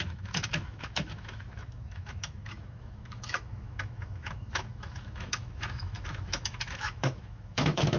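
Irregular clicks and light knocks from a hand tool working the nut of a band clamp on the air intake, and from the plastic air filter housing being handled and wiggled loose, with a cluster of louder knocks about seven and a half seconds in.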